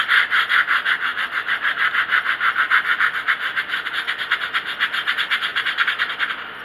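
100-grit sandpaper rubbed back and forth by hand over a filled wooden trim strip, about five quick scratchy strokes a second, knocking down the high spots of the filler. The strokes fade out near the end.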